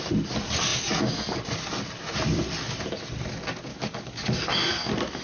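Cardboard toy box and plastic packaging being handled, with scattered rustles and light knocks and one sharper knock about four and a half seconds in.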